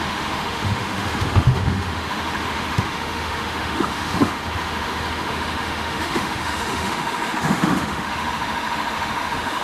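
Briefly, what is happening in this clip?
Diesel garbage truck (Peterbilt 320 with a Heil Durapack 7000 rear-loader body) idling with a steady high tone over the engine hum.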